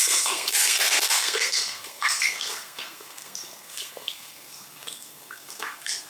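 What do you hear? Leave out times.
Crinkling of foil snack packets and crunching of coated peanuts as a young monkey eats, in short scattered crackly bursts.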